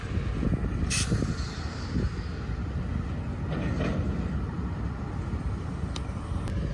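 Slow-moving freight train rolling past: a steady low rumble of wheels on rail, with a sharp clank about half a second in and a few lighter knocks later.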